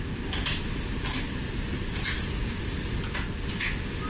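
Computer keyboard typed on slowly: a handful of faint, separate key clicks at uneven intervals, about one every half second to a second.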